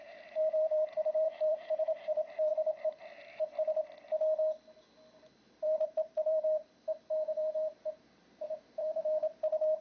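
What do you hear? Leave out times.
A Morse code (CW) signal received on an Icom IC-703 ham transceiver and played through a loudspeaker: a single mid-pitched tone keyed on and off in quick dots and dashes over receiver hiss.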